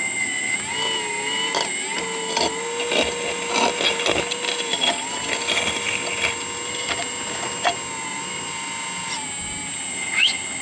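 Hydraulic pump of a Kabolite 970 RC excavator whining steadily, its pitch shifting as the boom and bucket move, with many light clicks. A short rising squeak near the end.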